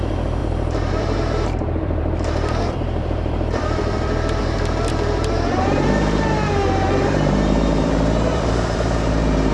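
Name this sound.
truck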